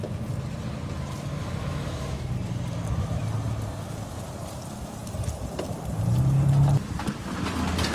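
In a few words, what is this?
vehicle engine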